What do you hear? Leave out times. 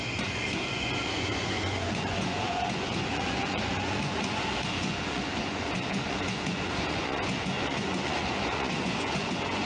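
A Toei 5500-series electric train pulls into the platform and brakes.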